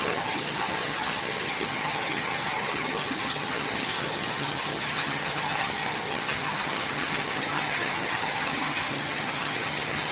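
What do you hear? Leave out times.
Steady rush of running, splashing water, even and unchanging, as from water flowing or aerating into a koi tub.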